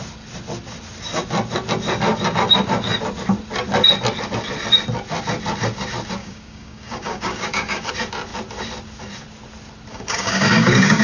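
Cotton rag damp with rubbing alcohol rubbed rapidly back and forth along the steel strings of an acoustic guitar, a run of quick scratchy strokes with two brief pauses and a louder stretch near the end. It is the sound of wiping grime off the strings.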